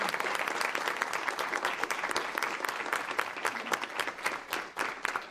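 Applause from a small group of people clapping, thinning out near the end to a few scattered claps.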